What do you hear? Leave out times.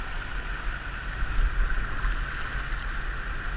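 Canoe paddles dipping and splashing as a loaded tandem canoe is paddled. Over it runs a steady rush of moving river water, and wind rumbles unevenly on the microphone.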